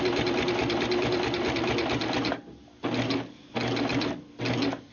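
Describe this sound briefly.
Baby Lock serger running at speed on a 4-thread overlock seam, a rapid stream of stitches over a steady motor hum.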